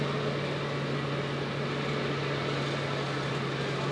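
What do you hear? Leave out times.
Steady low drone of a large fishing boat's engines as it motors in through the inlet, with a constant outdoor background hiss.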